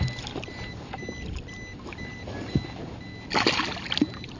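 Hooked largemouth bass splashing at the water's surface beside the boat, with low water sloshing and small knocks. A brief louder burst of noise comes about three and a half seconds in.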